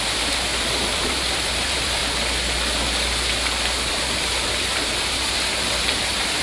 三峽區北114鄉道, New Taipei City - Mountain waterway
Mountain waterway, traffic sound
14 August 2017, ~11:00